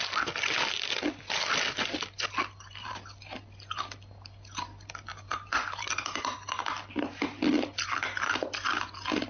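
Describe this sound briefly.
A person biting and chewing hard ice close to the microphone: a dense run of sharp crunches and cracks, with a few quieter stretches between bites, over a faint steady low hum.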